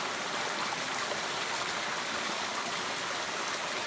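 Steady rush of water flowing in a small stream.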